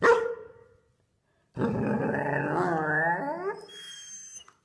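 A dog barks once sharply, then gives a drawn-out call of about two seconds that wavers in pitch. A fainter, steady high tone follows for about a second near the end.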